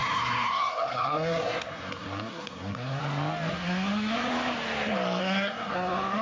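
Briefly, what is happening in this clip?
BMW 3 Series drift cars sliding through hairpins one after another, engines revving hard and repeatedly falling and climbing again as the drivers work the throttle, with tyres squealing and scrubbing through the slides.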